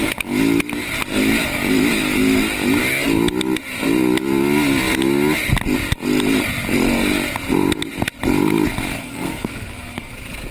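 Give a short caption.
Husaberg dirt bike engine heard close from on the bike, revving up and down again and again as it is ridden over a rough trail.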